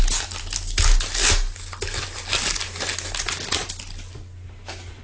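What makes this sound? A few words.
card pack wrapper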